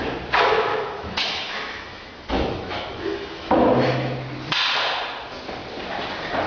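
A series of sudden thumps and knocks, roughly one a second, each dying away with a ringing tail.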